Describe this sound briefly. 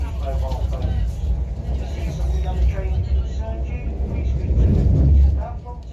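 Steady low rumble of a moving passenger train hauled by Class 68 diesel locomotive 68015, heard from inside a carriage.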